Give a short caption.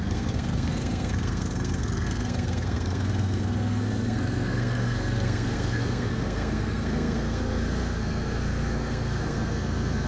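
Can-Am Outlander 1000 ATV's V-twin engine running steadily under way on a rough gravel trail.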